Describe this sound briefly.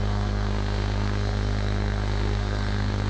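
A steady low hum with a layer of hiss, unchanging throughout.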